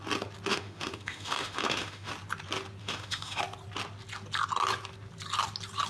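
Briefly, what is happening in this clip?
Ice being bitten and chewed close to the mouth.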